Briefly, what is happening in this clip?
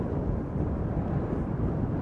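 Airbus A319 airliner's jet engines giving a steady, deep rumble as the plane moves along the ground.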